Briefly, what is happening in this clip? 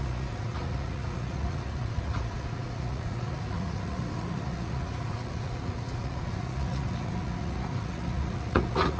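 Liquid-fuel two-burner camp stove burning with a steady low hum.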